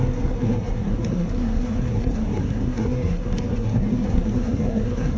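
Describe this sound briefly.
Claas Lexion combine harvester running, heard from inside the cab.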